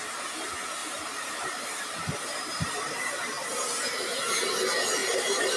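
Hand-held hair dryer running steadily on high, blowing air over a raccoon pelt to dry the fur.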